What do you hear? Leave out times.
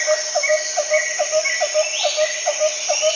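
Several birds calling over a steady, high insect drone.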